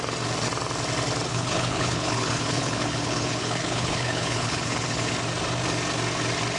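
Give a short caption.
Benchtop scroll saw running steadily, its blade moving up and down fast with a motor hum and blade chatter. The blade is mounted backwards, so it pushes through the foam board and melts it by friction heat rather than sawing with its teeth.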